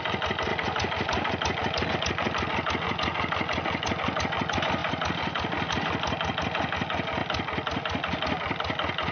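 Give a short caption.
A Quick Capung Metal two-wheel hand tractor's Kubota RD65 single-cylinder diesel engine runs steadily as the tractor is driven along. It makes a fast, even beat of firing strokes.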